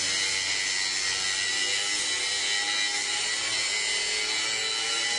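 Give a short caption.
Handheld angle grinder with an abrasive cut-off disc cutting steel rebar: a loud, steady, high-pitched grinding whine.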